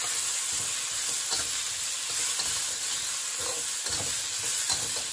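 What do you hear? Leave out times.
Diced vegetables sizzling in hot oil in a wok with a steady hiss, stirred with a metal spatula.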